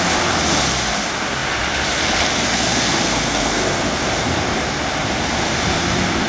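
Land Rover 4x4 wading through a muddy water hole, its engine running and water splashing around the wheels, heard as a steady rushing noise.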